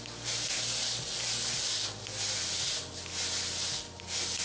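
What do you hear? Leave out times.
Bean sprouts and green onions sizzling in a hot carbon steel wok while a metal spatula stirs and tosses them, scraping the wok. The sizzle rises and falls with each stroke, with a few sharp clicks of spatula on metal.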